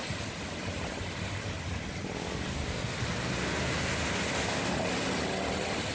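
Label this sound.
ocean waves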